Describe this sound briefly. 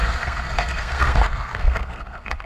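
Underwater sound picked up by a submerged camera while spearfishing: a muffled water wash with scattered knocks and a faint steady hum.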